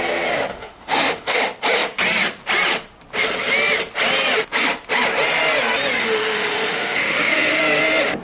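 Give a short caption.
Cordless drill-driver driving screws through the plastic base of an upright vacuum cleaner into a wooden batten, in long steady whines with short stops between. Before that come quick back-and-forth strokes of a hand saw through the wooden batten.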